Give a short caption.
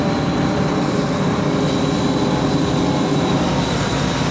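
Scania L94UB single-deck bus's nine-litre five-cylinder diesel and ZF automatic drivetrain heard from inside the saloon while driving, running steadily with a thin high whine.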